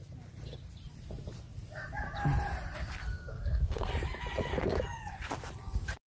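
A rooster crowing about two seconds in, over a low rumble, with a louder sound near five seconds; the audio cuts off abruptly just before the end.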